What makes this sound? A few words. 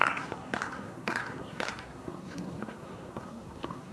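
tennis rally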